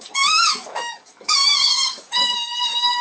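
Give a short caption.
A dog chewing a squeaky toy, squeezing out a series of high squeaks.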